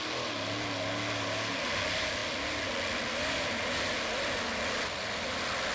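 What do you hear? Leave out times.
Multi-engine modified pulling tractor's supercharged engines running at full throttle as it pulls the sled.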